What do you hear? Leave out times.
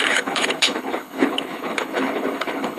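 Plastic parts of a small carousel ornament being handled: irregular clicks, scratches and scrapes as its canopy top is fitted onto the base.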